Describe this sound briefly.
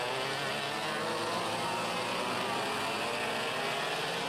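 IAME X30 125 cc two-stroke kart engines racing.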